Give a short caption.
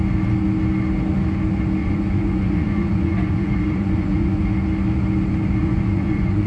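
Steady drone inside the cabin of a Boeing 767-300ER taxiing on its jet engines.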